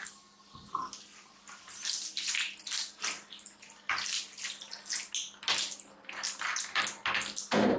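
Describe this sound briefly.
Close-miked eating by hand: fingers squishing and mixing rice with dal and curry, with wet chewing and lip smacks, as a stream of short irregular wet clicks and a few louder smacks.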